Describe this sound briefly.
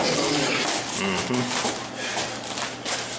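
Light-contact martial arts sparring: irregular sharp slaps and thuds of hands striking and blocking and shoes moving on the mats, coming in scattered flurries, with low voices in the room.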